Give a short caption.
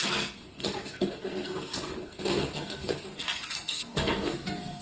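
Washing up by hand in a kitchen sink: water sloshing and splashing, with dishes knocking together in irregular bursts.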